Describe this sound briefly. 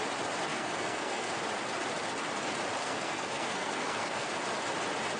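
Heavy rain falling, a steady, even hiss without breaks.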